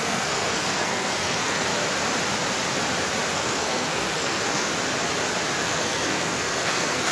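River water rushing steadily over a low waterfall and through rocky rapids, an even, unbroken rush. A single short click near the end.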